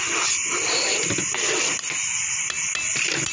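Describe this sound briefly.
A metal spoon clinking against a steel cooking pot while simmering sauce is stirred, over a steady hiss from the boiling pot.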